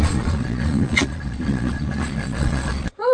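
Anchor chain running out as the anchor is let go, a rough rattling rumble that starts suddenly just after the call to drop, with one sharp clank about a second in. It cuts off abruptly near the end.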